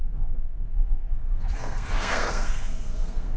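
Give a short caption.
Steady low rumble of road and engine noise inside a moving taxi's cabin.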